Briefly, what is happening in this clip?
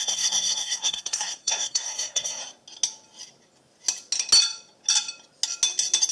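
A utensil stirring body wash and shower cream in a ceramic bowl: fast, repeated scraping and clinking against the sides of the bowl, with a few short pauses.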